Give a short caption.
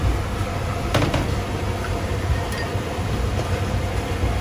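Cutlery clinking against plates and bowls a few times while eating.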